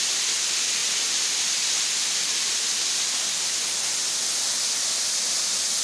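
Waterfall rushing steadily, water pouring over rocks and splashing into a pool in an even, unbroken rush.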